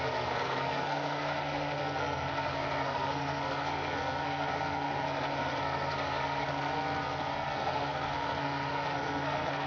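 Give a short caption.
John Deere 8260R tractor's six-cylinder diesel engine running steadily with an even drone as the tractor drives.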